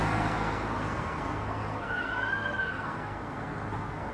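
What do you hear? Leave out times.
A car drives past close by.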